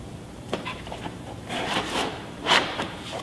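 Plastic-housed laser units being pushed into the foam cutouts of a hard carrying case: a few light clicks, a stretch of rubbing about one and a half seconds in, and a short, louder knock-and-scrape about two and a half seconds in.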